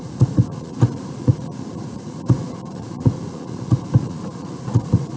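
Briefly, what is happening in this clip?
Stylus writing on a touchscreen.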